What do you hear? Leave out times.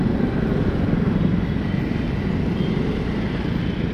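Busy city road traffic.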